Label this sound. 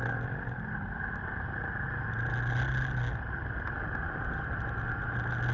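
motorbike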